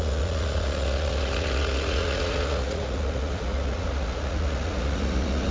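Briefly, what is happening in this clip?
Triumph Street Scrambler's 900 cc parallel-twin engine, heard through an aftermarket Zard exhaust, pulling hard on the move. The revs climb and fall again and again as the bike accelerates between corners, with wind rush underneath.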